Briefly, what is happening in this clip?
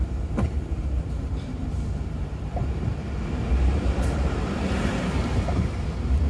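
Low rumble of a Ford Crown Victoria driving in slow city traffic, heard inside the cabin: engine and road noise with pitches that rise and fall as it creeps forward.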